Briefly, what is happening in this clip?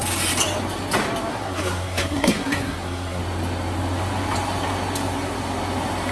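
Hydraulic excavator's diesel engine idling steadily, with scattered knocks and clinks.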